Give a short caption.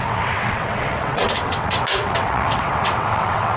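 Scattered clicks, knocks and light metallic clinks as the metal tub and parts of a Yardbird chicken plucker are handled during unpacking.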